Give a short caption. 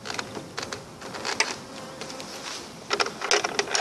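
Green wooden beehive being closed up: a series of sharp clicks and knocks as the lid goes on and its metal latches are worked.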